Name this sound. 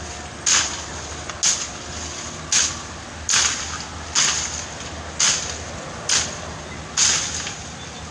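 machete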